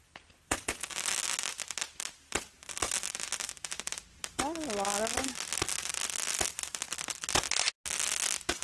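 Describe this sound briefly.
Small handheld aerial firework, roman-candle type, firing a string of shots.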